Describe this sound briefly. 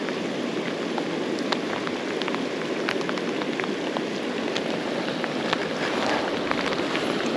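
River water flowing: a steady rushing hiss.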